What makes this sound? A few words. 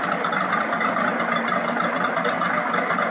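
floatplane engine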